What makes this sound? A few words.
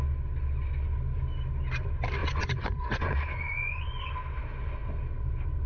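rumble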